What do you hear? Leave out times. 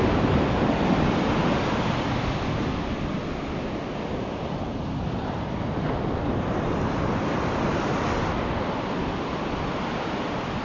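Small ocean waves breaking and washing up over the sand at the water's edge, the surf noise swelling and fading in several surges.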